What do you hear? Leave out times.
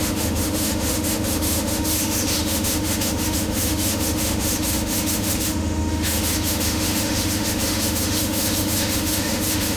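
Hand sanding of body filler on a car's rear quarter panel: sandpaper on a block rubbed rapidly back and forth in long runs, with a few short breaks. A steady low hum runs underneath.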